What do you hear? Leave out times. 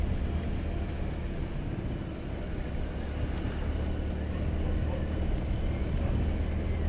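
Riding a scooter through town traffic: steady wind rush and road rumble.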